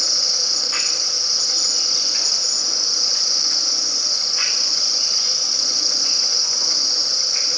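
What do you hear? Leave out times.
Steady, high-pitched drone of a forest insect chorus, crickets or cicadas.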